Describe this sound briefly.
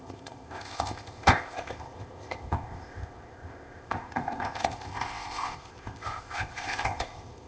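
A knife cuts through crisp pointed peppers on a wooden cutting board, with crunching, squeaky cuts and clicks of the blade on the board.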